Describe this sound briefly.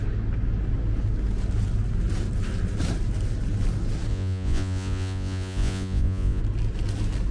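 A plastic produce bag of apples crinkling and rustling as it is picked up and handled, several short crackles, over a steady low hum.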